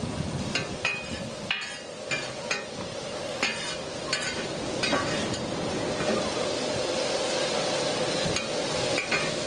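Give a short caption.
Cubes of beef steak with onion and garlic sizzling on a flat-top griddle, with many quick clicks and scrapes as metal spatulas toss and scrape the pieces across the hot plate.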